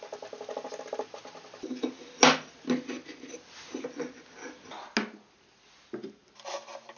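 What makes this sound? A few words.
table saw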